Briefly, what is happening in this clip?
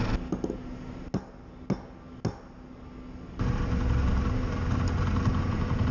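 Vertical milling machine running and cutting a steel bar clamped in a vise.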